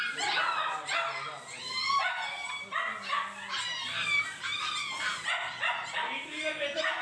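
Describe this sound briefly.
Several puppies and dogs yipping, whimpering and barking over one another without a break.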